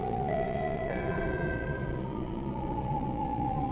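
Siemens C651 metro train braking into a station, heard from inside the carriage: the traction motors' whine sinks slowly in pitch over the running rumble. About half a second in, a cluster of steady, high inverter tones cuts in, then fades out by around two seconds.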